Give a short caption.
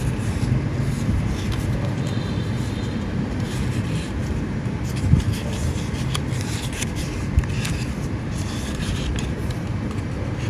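Paper rustling and crinkling as a sheet is rolled into a cone and clear sticky tape is pressed down along it, with light scrapes and a couple of small taps, over a steady low background hum.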